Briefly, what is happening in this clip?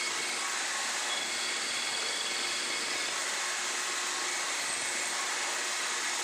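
Portable band saw running steadily, its blade cutting through the risers and sprues of a rough aluminum sand casting.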